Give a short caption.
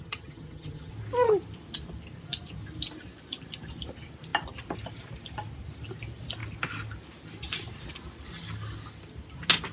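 Mealtime sounds: plastic spoons and forks clicking and scraping on plates and takeaway food boxes.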